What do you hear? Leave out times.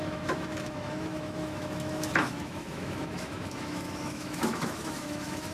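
Doosan excavator heard from inside its cab: the diesel engine runs steadily and the hydraulics whine, the tone shifting as the bucket and thumb work.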